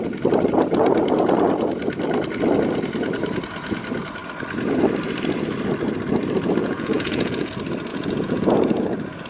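Single-cylinder diesel engines of Kubota two-wheel walking tractors running under load as they pull trailers of rice sacks through deep mud. The engine note has a fast, even beat and swells and eases as they work.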